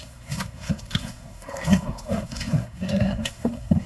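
Hands kneading soft yeast dough in a ceramic bowl: irregular wet squelches and soft thumps as the dough is pressed and folded, with the odd knock of the bowl.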